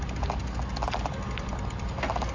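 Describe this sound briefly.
A bicycle being ridden over tarmac and paving: steady tyre and wind rumble, with scattered clicks and rattles from the bike over bumps.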